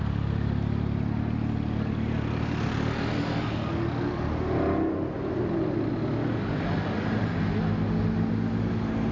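Gemballa-modified Porsche 911's flat-six engine running at low revs as the car pulls slowly away, with a short rise and fall in revs about three and a half to four and a half seconds in. Other traffic engines run underneath.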